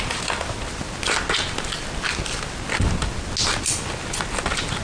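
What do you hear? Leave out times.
Irregular clicks, taps and knocks of hands working hot sugar candy dough on a worktable.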